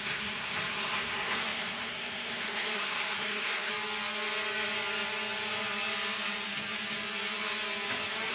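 KS 66 toy quadcopter with brushless motors hovering: a steady, smooth whir of its four propellers with an even hum.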